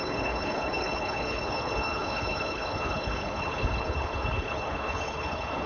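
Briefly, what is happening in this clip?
Test train running away along the line: a low rumble that fades slowly as it draws off.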